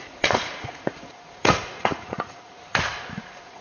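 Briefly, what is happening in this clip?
Axe splitting firewood.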